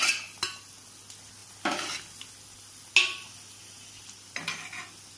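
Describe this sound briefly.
A metal ladle stirring in a steel kadai of simmering fish stew.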